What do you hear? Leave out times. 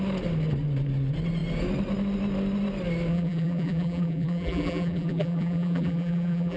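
Honda S2000 four-cylinder engine of a four-wheel-drive off-road rally car, heard from inside the cabin. It revs up and drops back again and again as the driver accelerates, shifts and lifts through the stage, over steady noise from the car on the dirt track.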